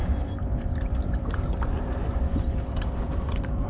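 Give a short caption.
Water and a low wind rumble around a fishing kayak.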